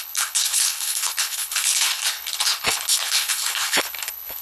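Crinkling and rustling of packaging as a cleaning cloth is taken out and unfolded: a quick, irregular run of sharp rustles that thins out near the end.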